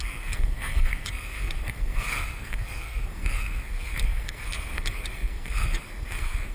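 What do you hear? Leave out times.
Climber's footsteps crunching and scraping on loose limestone scree and rock, with irregular clicks of shifting stones, over a low rumble of wind on the body-worn camera's microphone.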